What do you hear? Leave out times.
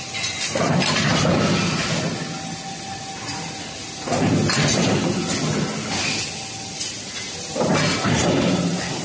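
Automatic induction-heating billet forging line running in cycles.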